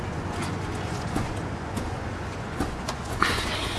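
A few sparse soft knocks and steps over a low steady hum. Near the end comes a burst of rustling and scuffling clothing as one man grapples another from behind.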